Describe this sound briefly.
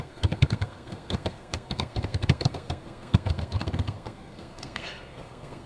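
Typing on a computer keyboard.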